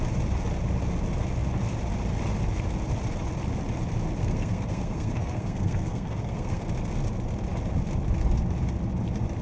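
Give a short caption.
In-cabin sound of a Fiat Toro's 2.0 turbodiesel driving on a wet road: a steady low drone of engine and tyres under an even hiss of tyres on water.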